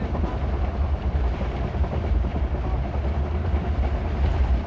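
Express passenger train running along the track, heard from inside a coach: a steady, loud running noise with a deep rumble.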